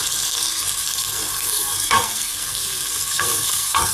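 Sliced onion sizzling as it fries in hot oil and butter in a metal pot, being sautéed and stirred. The spatula knocks against the pot several times, loudest about halfway through.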